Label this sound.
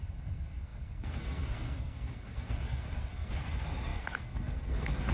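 wind noise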